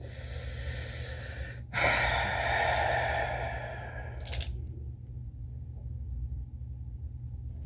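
A person's breath: a soft breath, then a long, louder breathy exhale of about two and a half seconds, with small clicks before and after, over a steady low hum.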